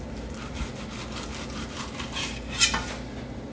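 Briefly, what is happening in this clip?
Chef's knife knocking and scraping on a bamboo cutting board while a mahi-mahi fillet is trimmed.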